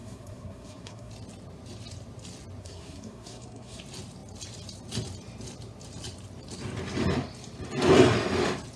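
A fork stirring tuna salad with yogurt in a glass dish: faint repeated clicks and scrapes, growing louder for a few seconds near the end as the mixing gets more vigorous.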